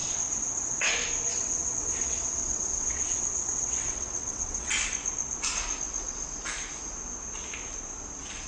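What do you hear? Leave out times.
Steady high-pitched chirring of a cricket chorus, with a few short knocks scattered through it.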